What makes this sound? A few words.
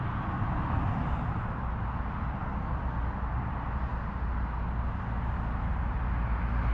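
car engine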